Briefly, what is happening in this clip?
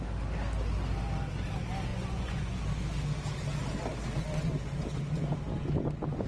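Low, steady engine rumble of classic cars driving past at walking pace.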